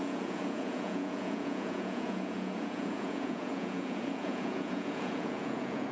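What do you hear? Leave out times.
GMC RTS city bus's Detroit Diesel 6V92 two-stroke V6 diesel running hard as the bus accelerates away.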